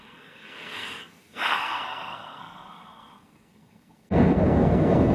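A person draws a deep breath in, then lets it out in a long sigh that fades away. About three-quarters of the way through, a loud steady rush of road noise inside a moving car cuts in suddenly.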